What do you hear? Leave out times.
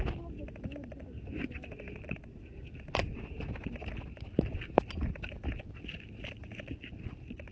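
Irregular footfalls thudding down the timber ties of a steep old railway stairway, heard muffled because a finger is covering the microphone.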